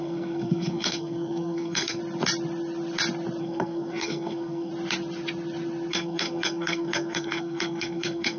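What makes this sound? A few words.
food cutting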